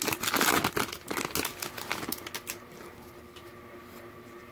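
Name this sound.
booster pack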